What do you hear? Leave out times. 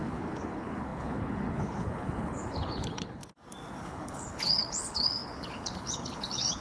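Separate outdoor clips cut one after another. First comes a loud steady rumble. Next is road traffic, with a vehicle's engine rising in pitch in steps as it pulls away.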